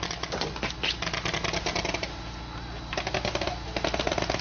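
Paintball markers firing in rapid strings of shots, with a short lull about two seconds in before the firing picks up again.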